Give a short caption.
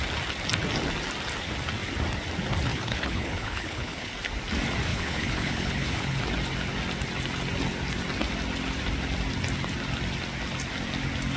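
Steady rain falling: a dense, even hiss over a low rumble.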